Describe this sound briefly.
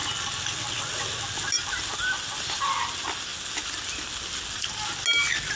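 A person slurping and chewing rice noodles.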